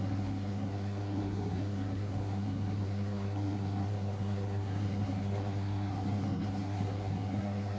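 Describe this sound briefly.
A train horn holds one steady note.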